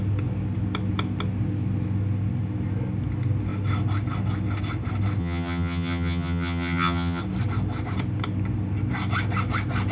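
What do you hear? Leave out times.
Hand file rasping back and forth across the side of a gold ring held against a wooden bench pin, in runs of quick strokes broken by short pauses; the sides of the handmade ring are being filed smooth to finish it. A steady low hum runs underneath.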